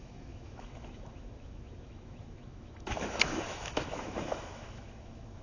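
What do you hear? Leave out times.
Steady low rumble of wind and water.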